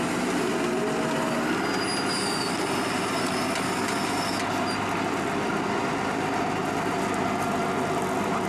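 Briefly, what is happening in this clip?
New Holland T6.180 tractor's six-cylinder diesel engine running under load while ploughing.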